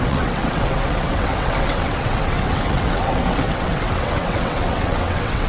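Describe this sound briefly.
Steady rain, an even hiss with scattered drop taps.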